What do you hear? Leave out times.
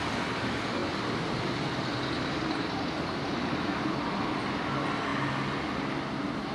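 Steady city street traffic: a wash of passing motor vehicles.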